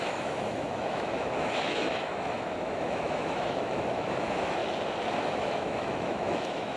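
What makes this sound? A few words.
wind noise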